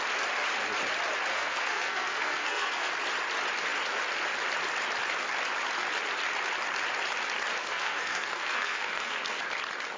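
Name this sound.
applause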